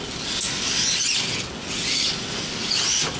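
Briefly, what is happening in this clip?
Hobby servo motors of a small robot whining in short runs as it drives and turns, with clicks and rattles from its gears and mechanism.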